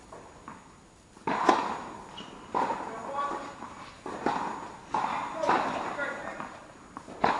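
Tennis balls struck by rackets and bouncing on an indoor hard court, sharp hits coming every second or so, each ringing briefly in the echo of a large hall.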